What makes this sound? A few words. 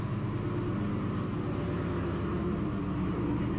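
car engine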